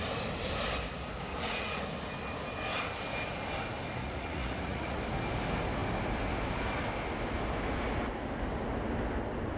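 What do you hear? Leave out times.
Boeing 747-400 airliner on final approach, its four turbofan engines making a steady loud rumble with a high whine.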